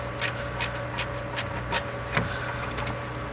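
Hose clamp on a charge tube being loosened with a socket wrench: sharp, even clicking about two to three times a second, pausing briefly partway through before starting again, over a steady low hum.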